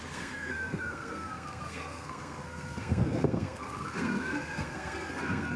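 Fire truck siren wailing in slow rise-and-fall sweeps, about one every five seconds, over a steady low rumble. A brief, louder low rush comes about two and a half seconds in.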